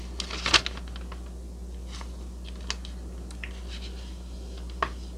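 A glass jar set down on a table, a short cluster of clicks about half a second in, then a few faint, scattered ticks and taps of handling, over a low steady hum.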